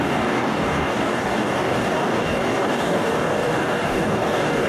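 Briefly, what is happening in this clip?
Heavy machinery running steadily: a loud, even mechanical clatter with a faint constant whine.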